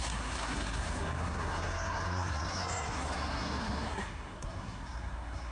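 Shallow stream running over a muddy riverbed, with a low rumble beneath it and a few small knocks. The rumble eases off about four seconds in.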